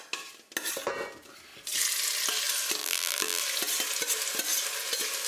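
A metal spoon scrapes and clicks against a stainless steel bowl as sliced onions in their marinade are pushed out. About one and a half seconds in, a steady sizzle starts suddenly as the wet onions land in hot peanut oil in an enamelled cast-iron pot, with light spoon taps over it.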